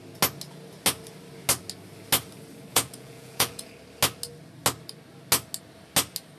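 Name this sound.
hammer on anvil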